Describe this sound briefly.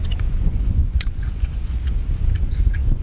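Wind buffeting the microphone, a steady low rumble, under scattered small clicks and smacks of chewing and handling food.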